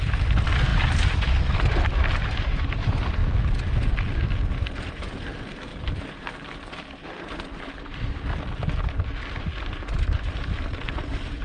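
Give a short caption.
Mountain bike rolling over a rough, rocky trail.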